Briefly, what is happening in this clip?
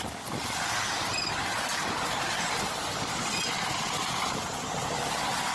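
Road and wind noise of a moving pickup truck heard from its open cargo bed.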